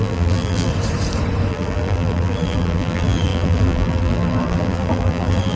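Backyard hens clucking softly now and then over a steady low rumble, with a few short, high falling chirps.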